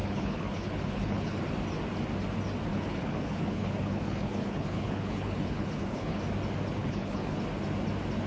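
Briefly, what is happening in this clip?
Steady low roar of water discharging through a dam's open spillway gates, with a steady low hum underneath.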